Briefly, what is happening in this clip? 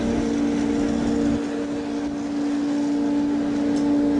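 Walinga Ultra-Lite feed trailer's High Output Auger system running as it unloads bulk feed.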